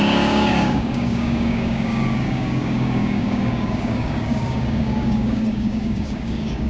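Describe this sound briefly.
A 1962 Chevrolet C10 pickup's 383 small-block V8 running under way, heard from inside the cab, with road and wind noise.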